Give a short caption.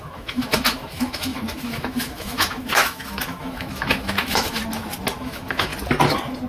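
A cardboard-and-plastic blister pack being opened and torn by hand: irregular crinkles, rips and sharp clicks.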